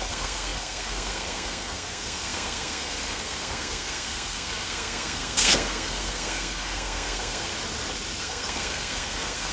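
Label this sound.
concrete pump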